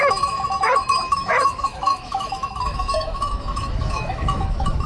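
A large flock of domestic sheep bleating, several calls overlapping.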